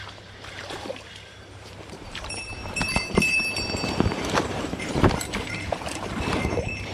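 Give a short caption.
A hooked white-spotted char splashing and thrashing at the surface of the river while being played in, the water sloshing and gurgling.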